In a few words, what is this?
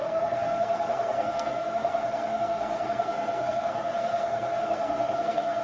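milling machine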